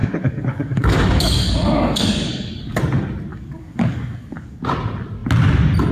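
Basketballs bouncing and thudding on a hardwood gym floor, a series of sharp hits about once a second, each echoing briefly in the gym.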